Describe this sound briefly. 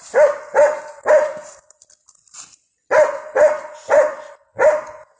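Cadaver dog barking in short clusters of two to four barks, about a dozen in all, at the spot in the drained grotto where it is alerting.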